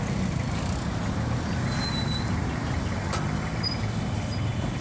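Motorcycle taxi engine running at low speed in slow, dense traffic, a steady low hum mixed with the noise of surrounding vehicles. A single sharp click about three seconds in.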